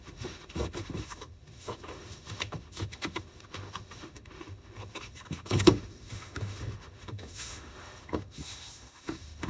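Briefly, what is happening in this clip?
A screwdriver loosening hose clamps and a plastic air intake duct being worked loose by hand on a Chevy Silverado's 5.3 V8. Scattered clicks, rubbing and knocks.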